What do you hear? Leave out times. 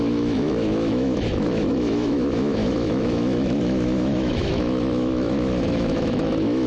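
Dirt bike engine running loud, its pitch rising and falling continuously as the throttle is worked, with a few sharp knocks from the bike over rough ground.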